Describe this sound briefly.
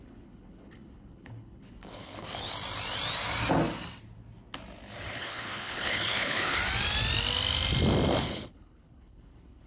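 Electric drill with a small bit boring into the stakes that hold a car antenna's circuit board to its base.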